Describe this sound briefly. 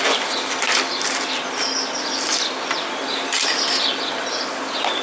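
Small clicks and rustles of hands working a plastic cable tie around a ficus trunk and its roots, with birds chirping faintly in the background.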